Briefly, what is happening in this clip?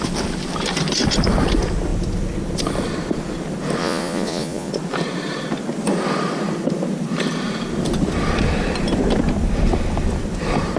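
Handling noise of steel body-grip traps and sticks being moved through dry leaves and shallow water: rustling with scattered sharp clicks and knocks, over a faint steady low murmur.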